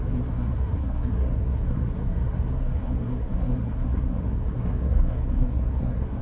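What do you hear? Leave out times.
A 2018 Mercedes-Benz Actros truck of about 20 tonnes driving at a steady pace: a low, steady engine drone with road and tyre noise, without gear changes or revving.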